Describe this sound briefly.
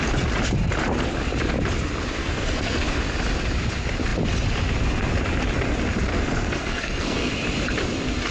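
Wind buffeting the microphone of a moving mountain bike, with rumbling tyre noise and a few sharp knocks over rough ground.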